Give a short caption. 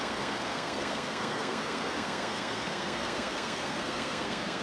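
Small mountain-forest waterfall and creek: water rushing and splashing over rocks, a steady rush with no pauses.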